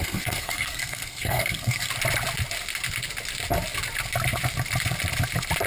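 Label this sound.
diver bubbles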